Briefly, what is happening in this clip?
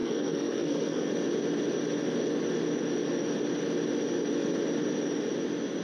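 Van's RV-12's Rotax 912 flat-four engine and propeller running steadily in flight, heard inside the cockpit.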